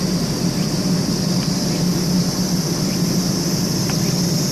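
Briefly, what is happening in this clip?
Steady high-pitched insect chorus over a low steady hum, with a few faint clicks.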